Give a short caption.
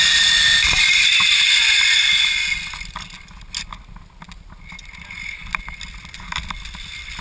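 Zip-line trolley pulleys running along the steel cable.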